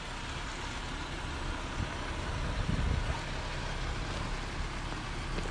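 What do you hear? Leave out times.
Jeep Wrangler driving slowly over dry dirt and stones.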